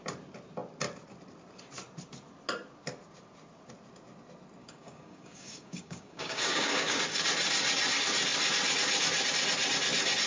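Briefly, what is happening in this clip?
A metal scraper blade picks and scrapes dried crumbs of old material off mirror glass: scattered short scrapes and clicks.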